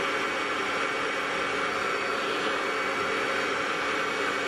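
Hair dryer running steadily, blowing a constant rush of air with a motor hum, pointed at freshly applied mascara to dry the lashes.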